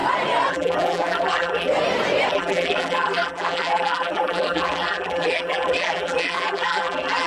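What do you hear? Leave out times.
Large marching crowd chattering, many voices talking at once in a steady, continuous hubbub.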